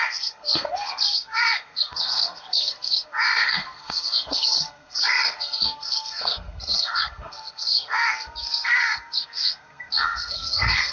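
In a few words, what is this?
crow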